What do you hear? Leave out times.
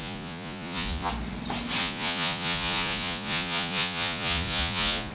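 Small paint roller worked back and forth over a painted wall, a faint rhythmic rubbing of quick repeated strokes.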